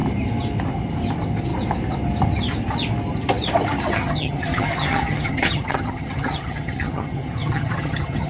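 Birds chirping: many short calls that fall in pitch, thickest in the middle, over a steady low background noise. A brief rush of noise comes about four seconds in.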